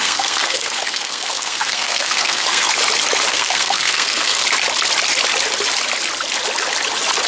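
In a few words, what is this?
water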